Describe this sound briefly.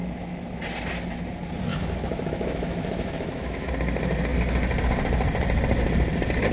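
Engine of heavy construction machinery running steadily with a low hum.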